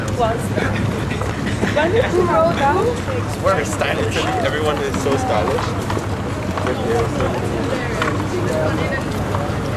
Castello, Venise, Italie - Tourists in Venezia
Tourists in Venezia, recorded with Zoom H6
Venice, Italy, 7 November 2013, 11:46